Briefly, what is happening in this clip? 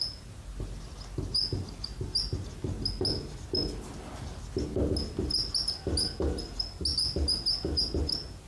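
Marker pen squeaking and scratching on a whiteboard as words are written.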